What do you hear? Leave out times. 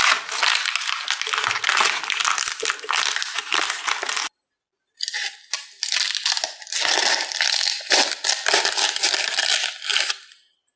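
Crinkling, tearing noise of something crisp being handled.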